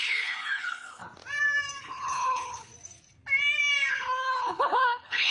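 Domestic cats yowling: three long, drawn-out meows, each falling slightly in pitch, the third wavering as it ends. A harsh, hissing cry follows near the end.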